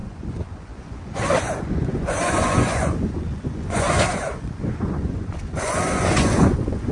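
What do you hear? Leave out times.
Chainsaw revving in five short bursts, each rising and falling in pitch, as it cuts palm fronds.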